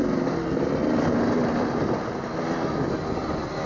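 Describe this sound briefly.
Dirt bike engine heard close up from a helmet-mounted camera as it is ridden on a trail, its revs rising and falling again and again.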